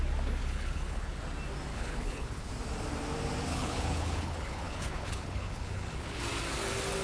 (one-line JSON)
{"title": "Mingzhi Rd., Taishan Dist. - Follow the visually impaired", "date": "2013-12-31 10:10:00", "description": "On the bus, Walking on the road, Walking through the elementary school, Traffic Sound, Zoom H6", "latitude": "25.04", "longitude": "121.42", "altitude": "19", "timezone": "Asia/Taipei"}